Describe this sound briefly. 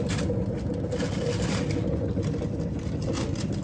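A steady mechanical hum with a held droning tone, with brief rustling noises coming and going over it.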